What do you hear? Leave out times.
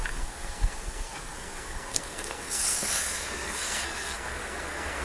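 Steady low rumble of highway traffic, with a few short scrapes and clicks of a fork on a plate.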